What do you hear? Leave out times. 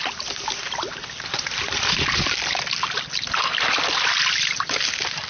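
Shallow muddy water splashing and sloshing in irregular bursts as a person wades barefoot and grabs at fish.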